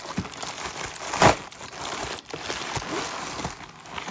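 White packing paper crinkling and rustling as it is pulled off a small jar, with a sharp loud crackle about one and a half seconds in.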